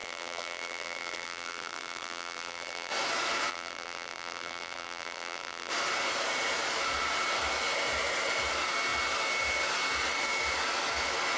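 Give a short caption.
Handheld hair dryer running steadily with a rush of air and a steady high whine, blown over a freshly chalked wooden sign to dry it.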